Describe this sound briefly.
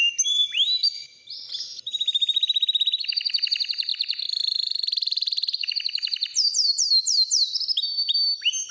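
White domestic canary singing.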